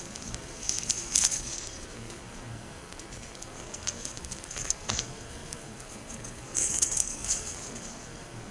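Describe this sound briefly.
Steady hiss from a trail camera's microphone, with four short bursts of rustling and crackling.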